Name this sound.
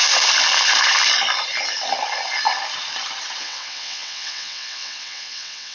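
frying oil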